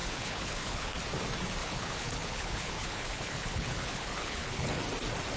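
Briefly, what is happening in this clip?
Heavy rain falling steadily in a continuous hiss, with low thunder rumbling now and then beneath it.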